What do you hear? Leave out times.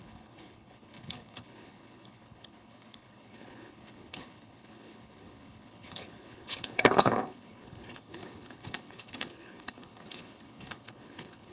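Scattered sharp metal clicks and clacks as a screwdriver pries the space bar and its mounting brackets out of their pressure-fit slots on an Olivetti Valentine typewriter.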